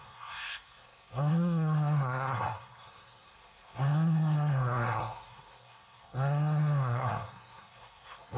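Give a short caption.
Lion roaring loud: two long roars.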